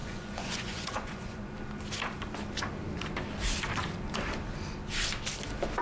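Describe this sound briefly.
Pages of a thick book being flipped through: a run of quick paper rustles and flicks, with a faint steady low hum underneath.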